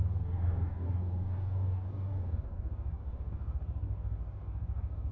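Sport motorcycle's engine running at low speed, a steady low drone that drops to a quieter, fast even pulse about two and a half seconds in.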